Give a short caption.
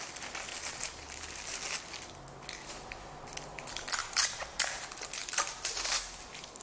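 Clear plastic bag crinkling and rustling as it is handled and opened.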